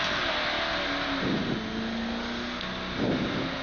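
Mercedes 500SLC rally car's 5.0-litre V8 heard from inside the cabin, running at a fairly steady pitch under road and tyre noise, getting slightly quieter over the few seconds.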